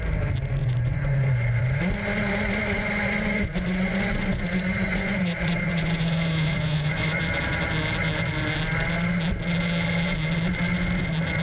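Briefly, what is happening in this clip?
Racing go-kart engine heard up close from on board, running hard, its pitch dropping several times as the driver comes off the throttle for corners and climbing again as the kart accelerates.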